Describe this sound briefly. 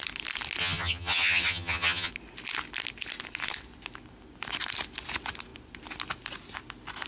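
Thin clear plastic packaging bag crinkling and crackling as it is handled and pulled open around a foam squishy, in dense runs with brief pauses.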